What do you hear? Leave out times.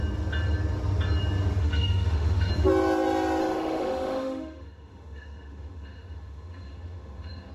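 Kansas City Southern diesel freight locomotives passing close with a steady low engine and wheel rumble. The lead unit's multi-chime air horn sounds long, long, short, long.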